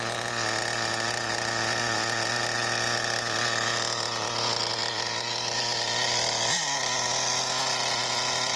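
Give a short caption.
Small two-stroke nitro glow engine of a radio-controlled truck running steadily at idle, restored after six years in storage.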